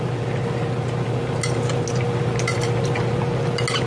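A metal fork lightly clicking against a bowl a few times during eating, the last two clicks close together near the end, over a steady low hum.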